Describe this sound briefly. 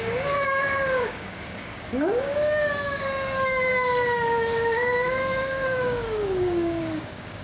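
Cats giving slow, drawn-out meows. The first is a long call that falls in pitch.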